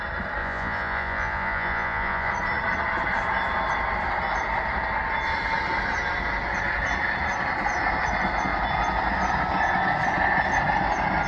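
Model Amtrak Genesis-type diesel locomotive pulling away, its sound-equipped engine running steadily through its small onboard speaker, mixed with the running noise of the model on the track. It grows slowly louder as it gets going, with faint regular ticking over the track.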